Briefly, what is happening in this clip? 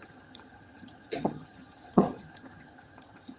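Wooden spatula stirring a thick chicken curry in a pan.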